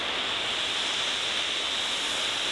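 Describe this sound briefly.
Steam locomotive blowing off steam: a loud, steady hiss of escaping steam, a sign the boiler is at full pressure.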